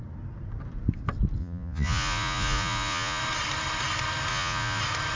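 A powered grease gun running steadily for about three and a half seconds, pumping grease through its hose into a chassis grease fitting on a concrete power buggy, then stopping abruptly. A few short clicks come before it starts.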